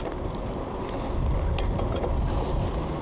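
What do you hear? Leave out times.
Bicycle being ridden, with scattered clicks and rattles from the bike and a steady rush of wind on the microphone.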